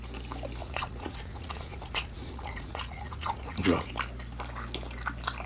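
A person chewing a fried chicken nugget, with scattered small mouth clicks throughout.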